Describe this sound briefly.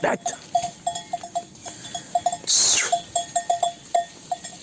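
A flock of sheep on the move, the bells on the sheep clinking irregularly throughout, with a few loud bleats.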